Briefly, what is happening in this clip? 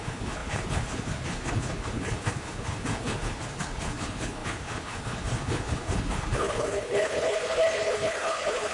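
Narrow-gauge steam locomotive working along the line.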